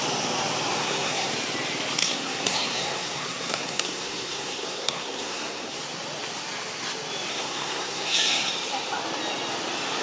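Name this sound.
ambient noise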